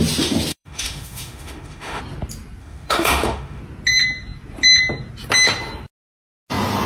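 A click, then a front-loading washing machine's control panel beeping three times, short even beeps about 0.7 seconds apart, as its buttons are pressed.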